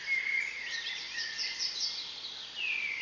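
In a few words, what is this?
songbird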